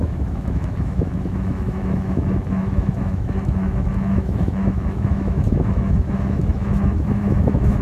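Wind buffeting the microphone and the tyres rumbling on asphalt while riding a bicycle, with a steady low hum underneath.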